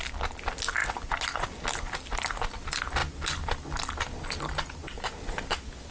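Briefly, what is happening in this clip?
Close-miked eating of gravy-soaked steamed chicken momos: wet biting and chewing with many small mouth clicks and smacks throughout.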